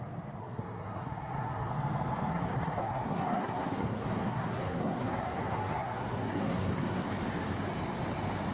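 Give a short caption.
Two passing trains.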